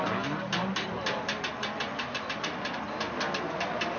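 Autocross race car engines running and revving out on the dirt circuit, with a rapid regular clicking of about five a second over them.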